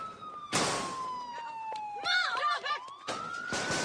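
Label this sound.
police siren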